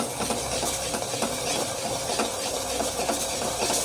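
A metal spoon stirring thick turmeric masala in oil in an aluminium pot, the masala sizzling with a steady hiss and the spoon scraping in small ticks.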